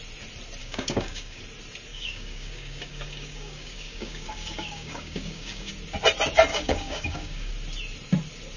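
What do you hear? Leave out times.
Metal utensil stirring a thick grated-radish curry in a steel pan.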